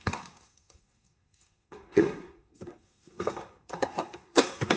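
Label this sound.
slime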